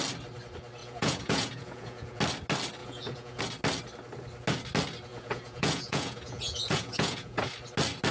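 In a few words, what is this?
hand tool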